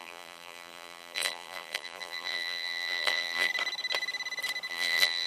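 Garrett AT Gold metal detector sounding a steady high beep, starting about one and a half seconds in and holding: the detector signalling a buried metal target under the coil as it is pinpointed in the creek bed. Scattered sharp clicks run through the tone, over a faint trickle of water.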